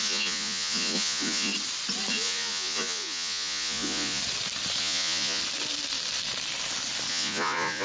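Dry fish sizzling in hot oil in a wok, with a spatula scraping and knocking against the pan. Near the end there are several clatters as the fried fish are tipped out of the wok into a steel bowl.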